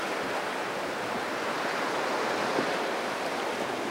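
Steady rush of surf and churned water from a fast center-console boat's wake and spray, with wind on the microphone.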